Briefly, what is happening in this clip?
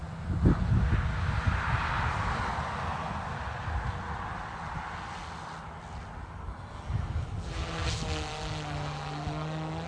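An OMPHOBBY M2 V2 electric micro RC helicopter in flight: the electric motors whine and the rotor blades whir.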